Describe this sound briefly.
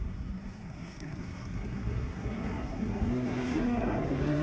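Cars' engines revving on a race circuit, rising in pitch under acceleration and dropping back at gear changes, over a steadier engine drone.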